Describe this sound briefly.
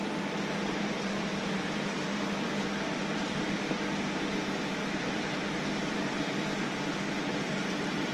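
Water at a rolling boil in a wide wok, a steady hissing bubble, with a steady low hum underneath.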